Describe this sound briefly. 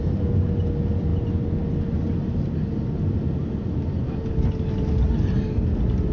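Jet airliner cabin noise during landing and rollout: a steady low rumble of engines and rushing air with a faint steady whine.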